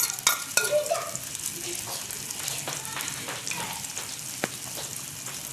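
Beaten eggs frying in hot oil in a pan, a steady sizzle, with a metal spoon clicking and scraping against the pan, mostly in the first second.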